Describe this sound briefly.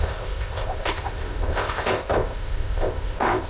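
Several short knocks and clatters of kitchen things being handled, such as a drawer, cupboard or cookware, over a steady low hum.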